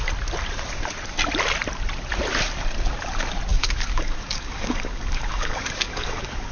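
Rain falling on a rocky shore, with many sharp, close raindrop hits over a steady wash of shallow seawater trickling through a rock pool, and a low rumble underneath.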